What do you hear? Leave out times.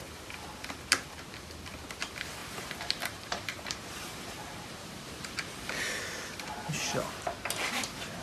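Screwdriver working a motorcycle battery's terminal screw: scattered small metallic clicks and scrapes.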